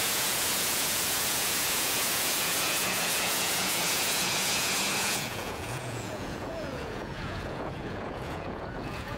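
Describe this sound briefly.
Diesel pulling tractor at full throttle dragging a weight-transfer sled, its engine holding a steady high note.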